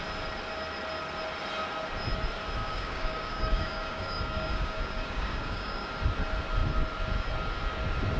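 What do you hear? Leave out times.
Airbus A350-900's Rolls-Royce Trent XWB jet engines at taxi idle: a steady whine of several held tones over an uneven low rumble that grows louder.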